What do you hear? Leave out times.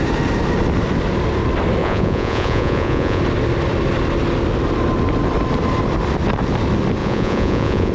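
Rental go-kart engine running at race pace, its pitch rising and falling over and over as it accelerates out of corners and eases off into them, over a steady rush of wind and tyre noise.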